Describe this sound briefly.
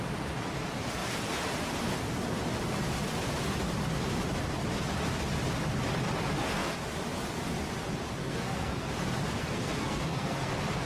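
Steady rush of open sea water and wind.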